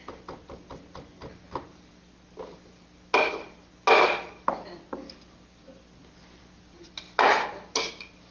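A nail pressed and pounded by hand into a small wooden block, without a hammer: a run of light taps, then a few sharp knocks, two of them with a brief metallic ring.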